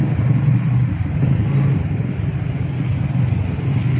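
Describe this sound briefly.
Motorcycle engine idling steadily, over the continuous rush of a shallow, fast-flowing river.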